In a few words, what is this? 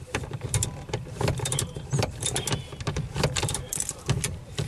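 ratchet wrench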